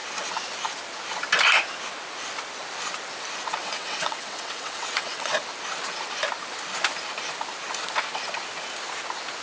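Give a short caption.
Thread tap being turned by hand in a tap wrench into a cast aluminium block held in a vise: scattered light metallic clicks and scrapes.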